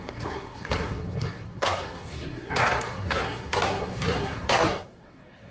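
Group aerobics workout: feet thudding on the floor and voices calling out. There are loud hits about every half second to a second, and they stop abruptly just after four and a half seconds in.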